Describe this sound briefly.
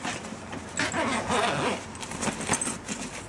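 Zip of a fabric Cobb grill carry bag being pulled closed in several short rasping strokes, with the bag's fabric rustling as it is handled.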